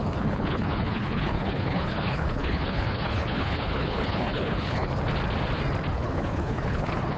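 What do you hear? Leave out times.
Steady wind rush on the microphone over the running noise of a moving vehicle, heaviest at the low end and unchanging throughout.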